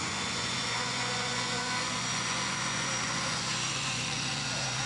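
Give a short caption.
Align T-Rex 600 electric RC helicopter running at speed, a steady high whine from its electric motor and drivetrain over the whoosh of the spinning main and tail rotors.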